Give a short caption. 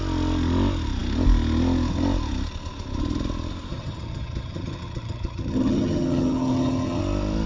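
A 2018 KTM EXC TPI fuel-injected two-stroke dirt bike engine being ridden, its pitch rising and falling again and again as the throttle is opened and closed, with a few sharp knocks from the bike over rough ground.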